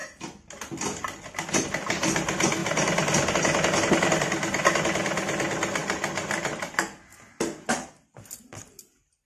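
Domestic sewing machine stitching darts into a blouse back piece. It runs steadily for about six seconds, then stops, and a few light clicks follow.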